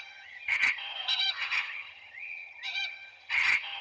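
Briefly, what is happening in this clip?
Repeated loud bird calls, short honks in quick runs of two or three.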